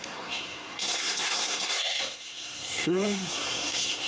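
Air gun running a rocker shaft bolt out of a Buick 455 cylinder head: a loud burst of air hiss and rattle about a second in, lasting just over a second and ending in a rising whine.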